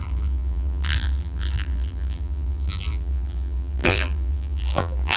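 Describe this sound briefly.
Food processor pulsing pie-crust dough in short bursts, its blade chopping the crumbly flour-and-butter mix.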